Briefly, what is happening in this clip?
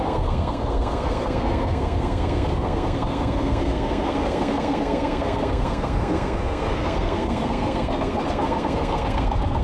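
Shantui crawler bulldozer working hard: its diesel engine runs steadily under load with a continuous clatter of steel tracks as it pushes rock and gravel.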